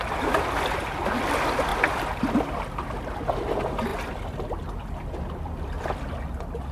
Chemin du Lac, Tresserve, France - Dans les pierres.
Au bord de l'eau dans les pierres, clapotis de l'eau, circulation sur la route voisine.
18 August, 11:30